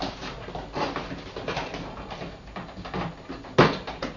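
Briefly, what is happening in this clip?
Handling noise of packaging as an RC helicopter is worked free of its cardboard box: irregular rustling, scraping and small clicks.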